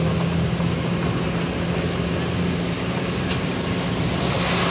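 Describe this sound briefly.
Inside a moving vehicle in heavy rain: the engine drones steadily under a constant hiss of rain and wet road.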